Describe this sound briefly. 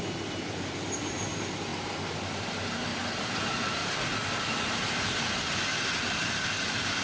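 A train running on the railway line, with a steady low hum and a few brief high squeals.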